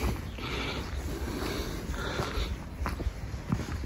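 A person breathing hard while walking uphill on a dirt-and-grass path, out of breath from the climb. The breathing is faint, with a few soft footsteps near the end.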